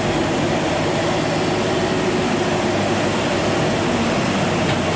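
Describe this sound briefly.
Diesel engine of a loaded Hino 500 dump truck pulling steadily up a steep hairpin climb, a loud even engine note over road noise.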